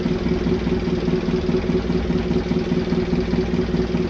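Boat engine running steadily with an even, unchanging hum.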